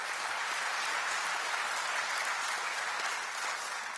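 Audience applause, a steady clatter of many hands that tails off near the end.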